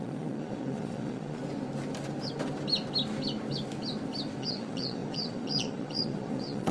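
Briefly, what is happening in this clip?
Newly hatched chick peeping.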